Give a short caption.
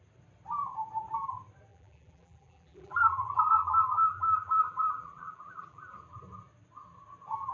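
Zebra dove (perkutut) cooing.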